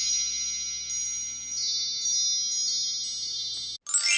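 High, tinkling wind chimes with long ringing tones, lightly struck again every half second or so. About four seconds in, a quick upward sweep of chimes rises and rings out.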